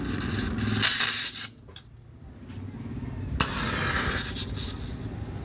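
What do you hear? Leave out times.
Oxy-acetylene torch hissing as it gas-welds the steel scooter frame tube with a filler rod.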